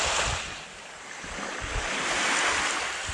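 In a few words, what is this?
waves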